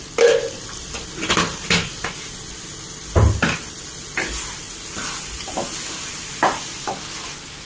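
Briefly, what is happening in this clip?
A spatula stirring and scraping a moist coconut-and-sugar mixture around a non-stick kadai, with a faint sizzle as it cooks.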